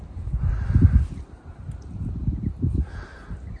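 Outdoor field background: low, irregular rumble on the microphone with two faint harsh bird calls, about a second in and again near the end.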